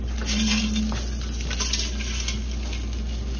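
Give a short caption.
Air fryer basket handled.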